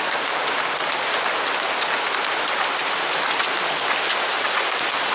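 A runner's footfalls on a paved path: light, regular clicks, paired about once a second, over a steady hiss.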